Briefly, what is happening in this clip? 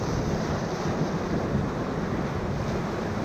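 Whitewater rapids rushing and crashing around an inflatable raft, with a dense low rumble of wind buffeting the action camera's microphone.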